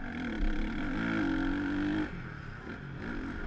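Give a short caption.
Honda motocross bike engine revving up and falling back again and again as it is ridden around a dirt track, heard from a camera on the rider with wind noise.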